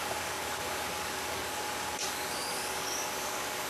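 Nikon SB-600 speedlight firing at full power: a single sharp click about two seconds in, followed by the flash's high recharge whine rising steadily in pitch as it recharges.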